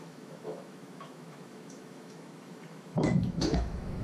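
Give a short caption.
A few faint ticks.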